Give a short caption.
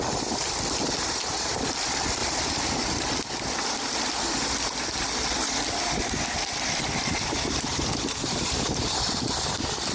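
Steady rushing wind and road noise of a moving bicycle ride.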